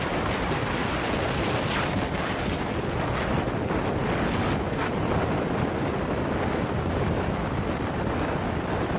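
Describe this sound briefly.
Wind buffeting the microphone during a motorcycle ride, a steady, loud rushing noise.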